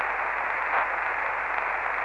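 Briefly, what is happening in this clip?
CB radio receiver hissing with steady static on an open channel, the narrow, tinny hiss of radio audio.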